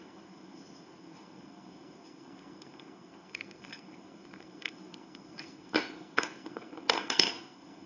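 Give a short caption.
Hands working fishing line with a small metal tool: light clicks and rustles.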